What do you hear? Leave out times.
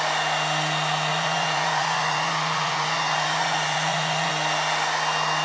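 JCB electric random orbital sander with a buffing pad, running steadily as it buffs wax into a pine table top.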